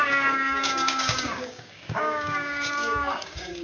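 A voice making two long, steady held calls, like a play animal noise: the first lasts about a second and a half, the second, after a short gap, just over a second.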